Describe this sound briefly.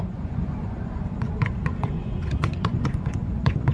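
A metal spoon clinking against a ceramic bowl as a sauce with chopped green onion is stirred.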